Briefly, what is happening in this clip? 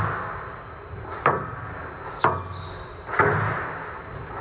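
Squash rally.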